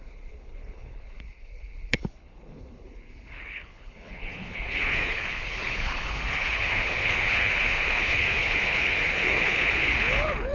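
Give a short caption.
Wind rushing and buffeting over a camera microphone in paramotor flight.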